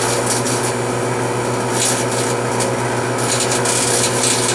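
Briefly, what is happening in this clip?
Rival microwave oven running with a steady hum.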